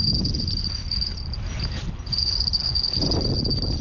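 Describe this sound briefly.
A steady high-pitched whine over a low rumbling noise.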